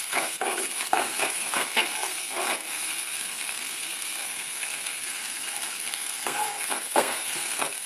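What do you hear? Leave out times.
Chopped onion and green chilli frying in oil in a metal kadai on a gas burner, a steady sizzle throughout.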